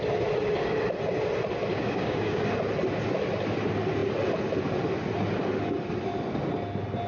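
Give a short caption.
Japanese level-crossing warning bell ringing in a steady, even pulse while an Izuhakone Railway Sunzu Line electric train approaches and passes over the crossing.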